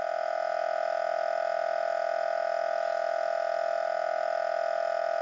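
Inverter-driven variable-speed refrigeration compressor running steadily at its lower speed of about 2000 rpm, a constant-pitch electric whine with no change in speed.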